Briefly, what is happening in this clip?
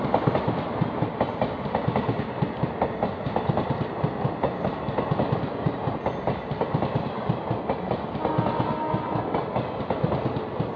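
Passenger coaches of an express train rolling past at speed, the wheels clattering quickly and continuously over the rail joints.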